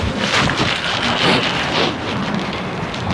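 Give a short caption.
A murmur of background voices with irregular knocks and rustles, such as footsteps and a backpack being handled.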